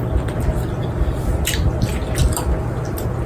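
Close-up eating sounds: frog legs being chewed and pulled apart by hand, soft wet mouth sounds with a few sharp clicks and smacks, over a low steady hum.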